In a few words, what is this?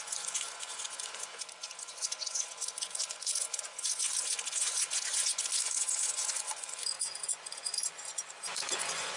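masking tape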